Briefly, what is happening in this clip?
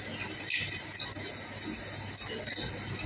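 Eating fried fish and rice by hand.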